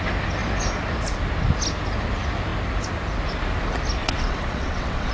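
Steady low rumble of twin WDM-3A ALCo diesel locomotives approaching at speed in the distance, with scattered short high chirps over it.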